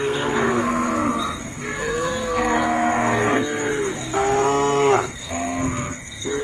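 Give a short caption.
Young cattle mooing over and over, about ten drawn-out calls in groups with short pauses.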